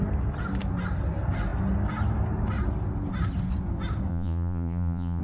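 A horse grazing close by: a series of short, crisp rips and crunches, about two a second, as she tears and chews grass, over a steady low rumble.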